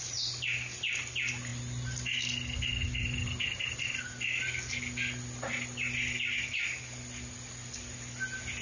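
Birds calling: a run of short down-sliding chirps and a brief held high note through the middle, and a few short whistled notes near the end, over a faint steady low hum.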